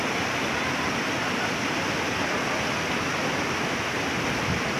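Fast-flowing muddy floodwater rushing over a road: a loud, steady, even rushing noise.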